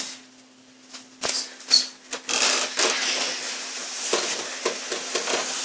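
Rustling and soft knocks as people shift about on a bed and a handheld camera is moved. The sounds begin after a brief lull about one and a half seconds in and continue irregularly over a faint steady hum.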